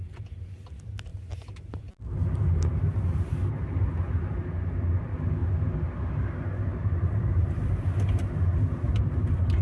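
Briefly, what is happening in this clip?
Car cabin noise on the move: a steady low rumble of engine and tyres on the road.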